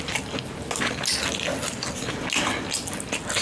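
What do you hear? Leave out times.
Close-miked chewing and wet mouth sounds of someone eating, with many sharp, irregular smacks and clicks.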